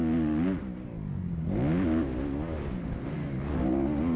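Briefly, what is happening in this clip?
Dirt bike engine revving hard under the rider, its pitch climbing and dropping again and again as the throttle is opened and rolled off, with several short lifts of the throttle.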